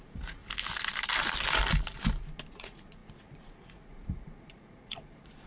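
A Topps Chrome trading card pack being torn open: a crinkly tearing of its foil wrapper lasting about a second and a half, with a few knocks. After it come light clicks and taps as the cards are handled.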